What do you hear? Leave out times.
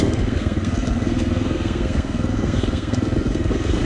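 Dirt bike engine running as the bike is ridden along a trail.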